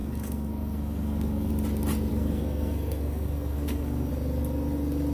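Wire shopping cart being pushed along, a steady low rumble with a held hum and a few light clicks and rattles.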